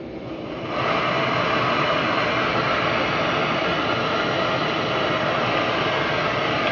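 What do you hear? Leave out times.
Clicks and clatter of a backpacking canister stove and its pot being handled and fitted together.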